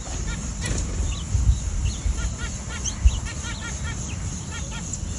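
Button quail chicks peeping: many short, high chirps, several a second, in an irregular scatter. Under them a low rumble, with two sharp bumps near the middle.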